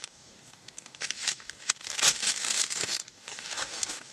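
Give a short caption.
Plastic packaging of a self-heating ration pack crinkling and rustling in irregular bursts as the food pouch is pushed into the pack's plastic bag.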